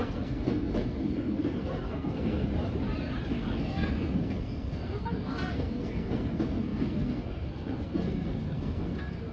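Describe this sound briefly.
Tokyo Metro 05 series electric commuter train heard from inside the car, rolling at speed: a steady rumble of wheels on rail, with sharp clicks as the wheels pass over rail joints and switches.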